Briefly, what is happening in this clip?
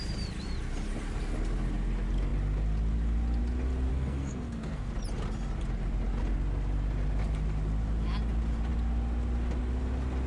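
Vehicle engine heard from inside the cabin, a steady low rumble.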